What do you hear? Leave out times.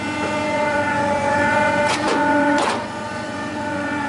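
BrikStar 200-16 hydraulic sawdust briquetting press running: a steady pitched whine.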